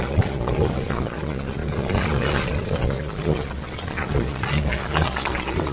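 Steady patter of rain on the nylon tent fly, heard from inside the tent, with scattered small ticks of drops and rustling of the tent's fabric pocket being handled.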